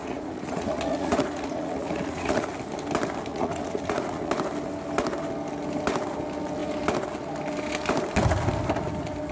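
Fireworks going off in a rapid, irregular series of sharp bangs and cracks, with a deeper boom about eight and a half seconds in. Steady held tones sound underneath.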